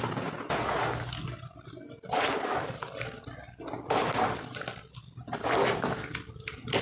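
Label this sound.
mud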